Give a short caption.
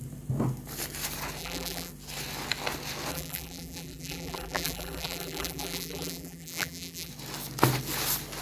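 An orange foam sponge is squeezed and rubbed in soapy water, giving wet squishing and a fine crackle of lather, with a few louder squelches.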